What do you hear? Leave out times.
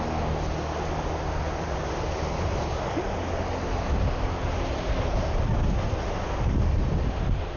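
Rushing water of a small rocky stream.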